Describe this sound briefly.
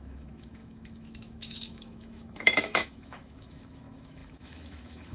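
Chicken simmering in tomato sauce in a nonstick frying pan.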